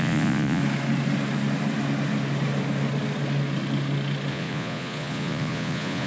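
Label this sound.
lawn mower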